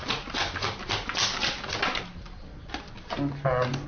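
Tarot cards being shuffled by hand: a run of quick card snaps, about four a second, that stops about two seconds in, followed by a few scattered taps.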